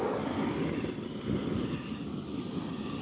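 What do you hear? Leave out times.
GrillBlazer propane torch gun being fired up to light charcoal.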